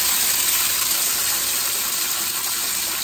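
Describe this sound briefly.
Water rushing and hissing out of the opened filter on a combi boiler's central heating circuit as the system is drained to lower too-high pressure.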